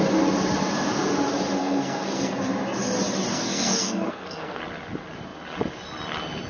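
Metro Trains Melbourne electric suburban train running past on the rails: a steady rumble with a strong hiss, which cuts off abruptly a little over halfway through. After that comes a quieter Siemens Nexas train arriving along the platform, with a few sharp wheel clicks and faint high-pitched wheel squeal beginning near the end.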